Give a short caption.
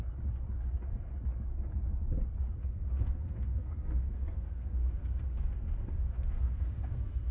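A 2004 Range Rover HSE driving slowly along a rough dirt trail, heard as a steady low rumble of engine and tyres on the bumpy dirt.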